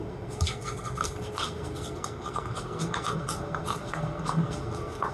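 Metal spatula stirring and scraping a thick red mixture in a small paper cup: a faint run of light, irregular clicks and scrapes that stops near the end.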